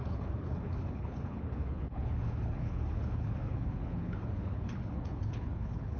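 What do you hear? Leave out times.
Steady low city-street traffic rumble with a few light knocks.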